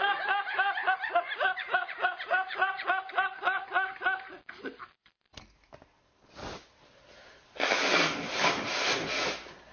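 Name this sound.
laughter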